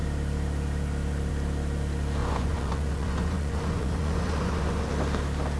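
Steady low mechanical hum made of several even tones, unchanging throughout, with a faint tick or two.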